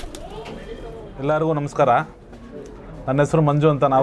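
Racing pigeons cooing, with a man's voice speaking briefly about halfway through and again near the end.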